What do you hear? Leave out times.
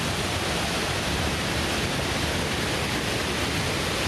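Rocky mountain stream rushing over small cascades: a steady, even rush of water.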